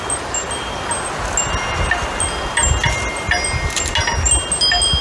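Metal wind chimes ringing at scattered moments, each strike leaving a thin high tone that dies away, more often from about halfway through, over a low rumble.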